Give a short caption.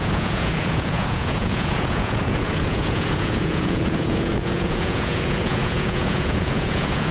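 Yamaha VMAX 1700's V4 engine running at highway speed under heavy wind noise on the microphone, a steady loud rush.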